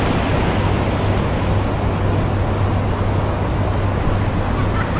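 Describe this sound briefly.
Distant ocean surf on a beach: a continuous rush of waves.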